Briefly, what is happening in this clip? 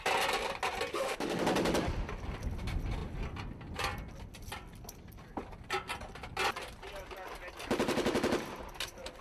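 M240B 7.62 mm machine guns firing bursts of automatic fire.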